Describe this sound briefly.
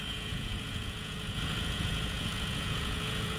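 Fiat 640 tractor's four-cylinder diesel engine running steadily as it pulls a laser land-leveling scraper across dry soil.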